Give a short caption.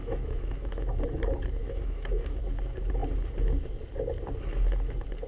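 Choppy harbour water slapping and splashing irregularly against a small boat's hull, over a steady low rumble of wind on the microphone.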